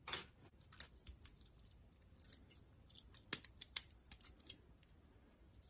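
Small metal ignition parts handled by hand: a short scrape as the new contact points are picked up off the bench, then a string of light metallic clicks as they are fitted onto the breaker plate of a Ford flathead distributor.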